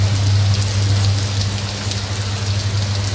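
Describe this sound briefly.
Heavy rain pouring down, a steady even hiss of drops on glass and hard surfaces.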